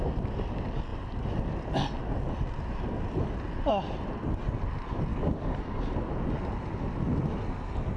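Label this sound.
wind noise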